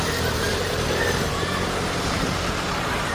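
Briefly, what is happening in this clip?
Road traffic on a town street: a motor vehicle's engine running close by with a steady low hum, over the general noise of passing cars.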